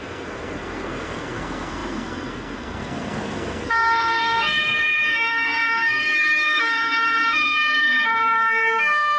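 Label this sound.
fire engine siren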